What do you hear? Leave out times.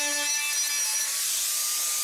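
Electric grinder with a wire wheel scrubbing rust off sheet steel: a steady high motor whine with a rasping hiss, its pitch sagging each time it is pressed into the metal.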